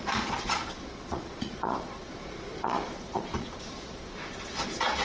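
Ceramic knife knocking against a cutting board while soaked stockfish is cut and the pieces are shifted, giving a handful of separate sharp knocks and clicks, the loudest about two and three seconds in.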